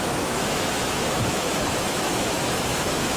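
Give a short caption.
Rhine Falls waterfall rushing steadily, heard at close range from below the falls.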